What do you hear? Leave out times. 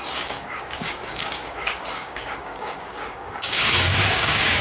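Mouth sounds of a man eating by hand: scattered small clicks of chewing and lip smacks.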